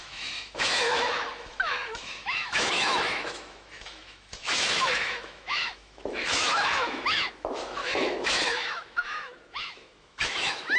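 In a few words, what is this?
whip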